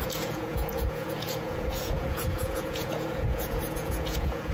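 Pencil sketching on drawing paper: faint, short scratching strokes, with a few soft low bumps.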